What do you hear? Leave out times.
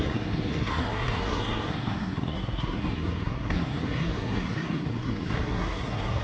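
Motorcycle engine running steadily while riding, with a constant rush of wind and road noise over it.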